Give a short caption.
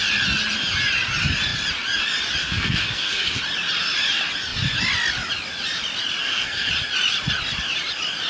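A large flock of waterbirds calling all at once, a constant overlapping chatter of many voices. Irregular low rumbles of wind buffeting the microphone come and go.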